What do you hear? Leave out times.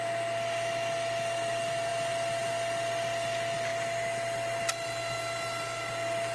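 Router in a router table running at speed with a steady high whine, cutting a hinge mortise as a zebrawood box side is fed along the fence.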